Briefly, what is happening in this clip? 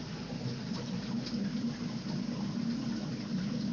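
Aquarium water circulating: a steady wash of moving, trickling water from the tank's filtration, with scattered small drip-like ticks.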